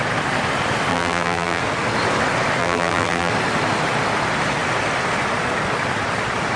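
Steady, even rushing noise of wind and traffic on the camera microphone while riding a motorbike through city streets, with no distinct events.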